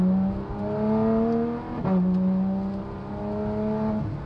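Porsche GT3 RS's 4.0-litre flat-six with a Dundon Motorsport Inconel exhaust, heard from inside the cabin, pulling through the gears. The note rises steadily, drops sharply at an upshift about two seconds in, rises again, and drops at another shift near the end.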